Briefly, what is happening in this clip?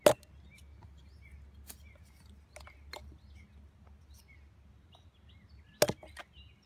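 Small camp axe chopping seasoned wood into kindling on a log.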